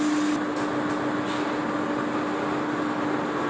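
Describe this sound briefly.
A 400-tonne-per-hour grain bucket elevator running steadily under test with its hood off, its head drum spinning.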